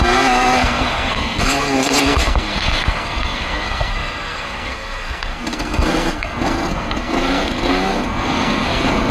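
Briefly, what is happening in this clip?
Yamaha YZ125 125 cc single-cylinder two-stroke motocross engine heard on board, revving up and dropping back again and again as the bike is ridden round the track.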